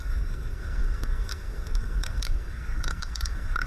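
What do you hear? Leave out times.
Snowboard and boots shifting in powder snow, with scattered crunches and clicks over a low rumble, picked up by a board-level action camera.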